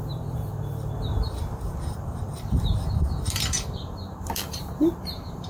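Small metallic clicks and scraping as the bleed screw is turned out by hand from a Pittsburgh 1.5-ton hydraulic floor jack, over a steady low hum.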